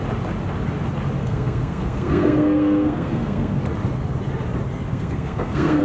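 Motocross bike engines running in a steady low drone. Two short flat-pitched tones sound over it, one lasting under a second near the middle and a briefer one near the end.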